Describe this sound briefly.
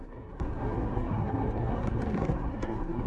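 A 2000 Harley-Davidson Sportster 883's air-cooled Evolution V-twin running under way through tapered mufflers with the baffles fitted, heard close to the engine.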